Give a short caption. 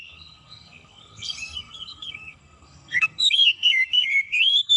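Oriental magpie-robin singing in full voice.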